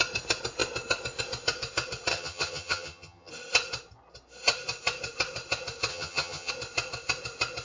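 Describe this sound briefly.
Stuart steam engine running on compressed air: a fast, even beat of sharp exhaust puffs over a steady whistle.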